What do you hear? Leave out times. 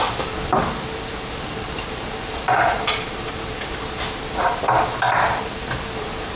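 Metal clinks and taps of a wrench on the drawbar at the top of a Sieg X2 mini mill's spindle, tightening it down on the tool holder.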